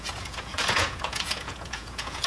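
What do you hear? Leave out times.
Irregular plastic clicks and knocks as a fusing unit is worked and aligned into the frame of a Kyocera FS-4200/4300 laser printer. About five of the knocks are sharper than the rest.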